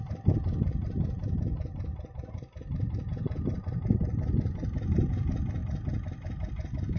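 Small stationary engine of a well-drilling rig running steadily, with a low, even chugging.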